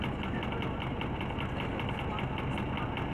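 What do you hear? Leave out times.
Tour coach engine running, heard from inside the cabin as a steady low rumble.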